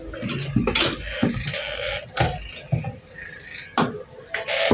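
About four scattered sharp clicks and knocks from pliers being handled against a TV circuit board on a wooden workbench.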